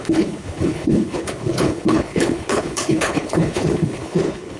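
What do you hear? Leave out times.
Fish being chopped into pieces on boti blades (curved blades fixed in wooden bases).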